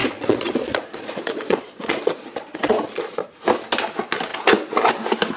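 Cardboard box and clear plastic accessory packaging being handled: irregular rustling and crinkling with many light clicks and taps.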